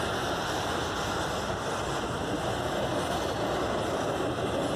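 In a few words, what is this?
freight train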